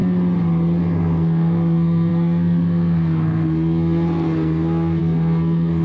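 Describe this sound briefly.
1999 Polaris trail snowmobile's two-stroke engine running at a steady cruising pitch under way.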